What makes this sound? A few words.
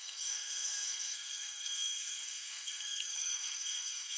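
power tool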